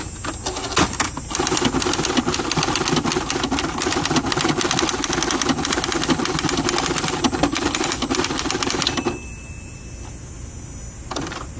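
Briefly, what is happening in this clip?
1964 Hermes Ambassador manual typewriter being typed on: fast runs of keystrokes as the type bars strike the paper. There are two long runs.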